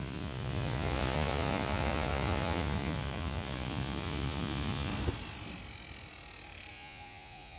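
Goodman gas furnace running: a loud steady rush from the firing burners and inducer drops away after a click about five seconds in, leaving the inducer motor's quieter steady hum with a faint whine. The inducer is noisy, which the technician suspects is bearing wear inside the motor.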